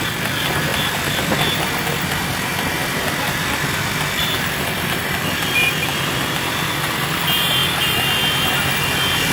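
Motorcycle engines running steadily at road speed, with wind and road noise; a few short, high beeps near the end.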